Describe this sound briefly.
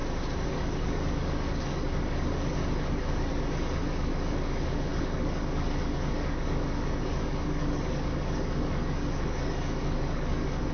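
Volvo Olympian double-decker bus's diesel engine idling at a standstill, a steady low rumble heard inside the upper deck.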